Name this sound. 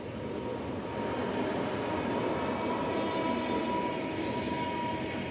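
freight train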